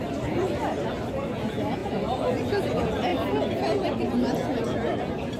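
Steady chatter of many overlapping conversations from people seated at outdoor café tables, with no single voice standing out.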